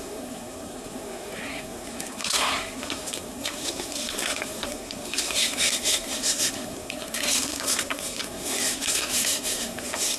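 Sock puppets and hands rustling and bumping close to the microphone in an irregular string of soft clicks and scrapes, which starts about two and a half seconds in. A steady electrical hum runs underneath.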